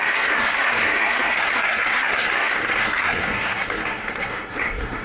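Studio audience applauding, starting abruptly at full strength and gradually dying away over the last couple of seconds.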